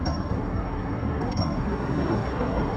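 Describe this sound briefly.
Steady city street and traffic noise, a constant rush strongest in the low end, with a few faint, short high chirps at intervals.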